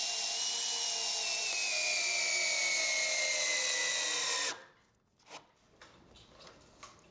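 Cordless drill-driver screwing a threaded steel cable-railing fitting into a wooden newel post, its motor whine slowly sinking in pitch, then stopping abruptly about four and a half seconds in. A few faint small clicks of the metal fittings being handled follow.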